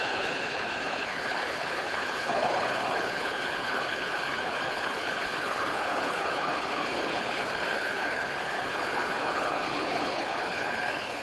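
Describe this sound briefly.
Hot air rework station blowing a steady hiss of air through its nozzle onto a PS4's MN864729 HDMI chip, with a faint whine under it. The air is turned down a little and set at 485 °C, the heat it takes to melt lead-free solder and free the chip.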